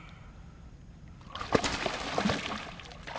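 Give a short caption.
A largemouth bass striking a topwater frog lure right at the boat and thrashing at the surface as it is fought and netted.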